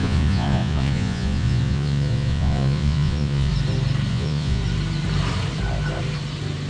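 Outdoor background sound: a steady low rumble, with small birds chirping faintly now and then.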